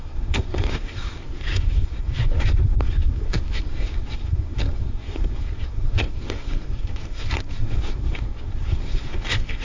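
Small hand spade digging into forest soil: the blade cuts and scrapes into the earth, with irregular sharp ticks and scrapes as soil is loosened and lifted out.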